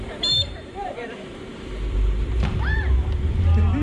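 People shouting and shrieking during a game of bubble football: a short high-pitched shriek about half a second in and more calls near three seconds, with one sharp knock in between, over a low rumble.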